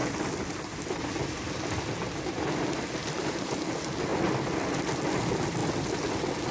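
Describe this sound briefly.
Heavy monsoon rain pouring steadily, heard from inside a vehicle, swelling and easing a little.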